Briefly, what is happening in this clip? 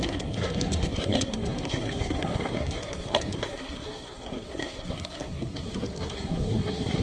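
Mountain bike descending a loose, rocky trail: tyres crunching over gravel and stones, with many small knocks and rattles as the bike jolts over rocks, and wind rushing over the microphone.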